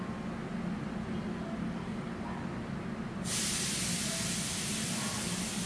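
Seoul Subway Line 3 electric train standing at the platform with its equipment humming steadily. About three and a half seconds in, a loud hiss of released compressed air starts suddenly and keeps going.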